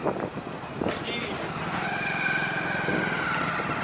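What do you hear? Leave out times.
Busy fair-street ambience: people talking and motorcycles and other vehicles passing.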